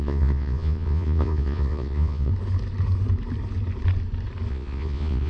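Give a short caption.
Mountain bike rolling along a dirt singletrack, heard through a bike-mounted action camera: a steady low rumble of tyre and air on the microphone.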